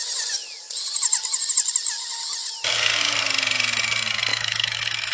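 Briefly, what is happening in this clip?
Makita angle grinder with a King Arthur Lancelot chain-cutter disc carving into cedar.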